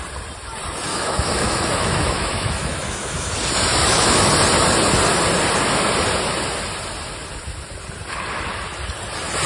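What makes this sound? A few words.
ocean waves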